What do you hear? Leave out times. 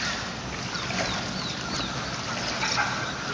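Water splashing and sloshing as a Malayan tapir wades through a shallow pool and works its snout in the water.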